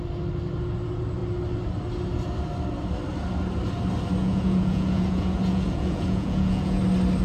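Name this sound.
diesel locomotive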